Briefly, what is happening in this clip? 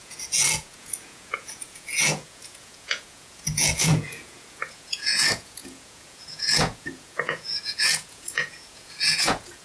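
Sharp chisel paring thin curled shavings off an ash wood stick.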